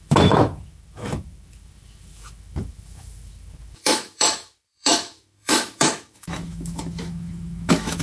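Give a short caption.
Hammer striking a flat steel pry bar to drive it in under an old door jamb and threshold and pry the wood loose.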